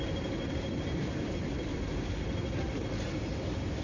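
Busy city street noise heard while walking across a crossing: a steady rumble of traffic, with a faint high tone fading out in the first second or so.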